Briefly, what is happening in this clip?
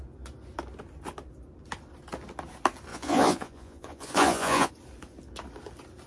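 Large paper mailer envelope being torn open by hand.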